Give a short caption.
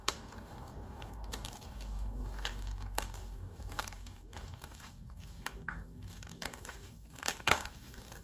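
Hands crumbling and crushing blocks of gym chalk over a bowl of loose powder: dry, powdery crunching and crumbling, broken by sharp snaps at irregular intervals as pieces of block break apart.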